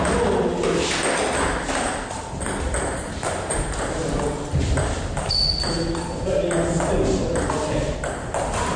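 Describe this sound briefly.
Indistinct chatter in a large hall, with scattered sharp clicks of a table tennis ball bouncing and a few brief high squeaks.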